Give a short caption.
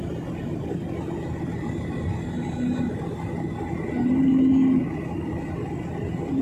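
Steady cabin drone of a jet airliner in cruise: the engines and rushing airflow heard from inside the passenger cabin, a constant low rumble. A few short low tones rise briefly above it.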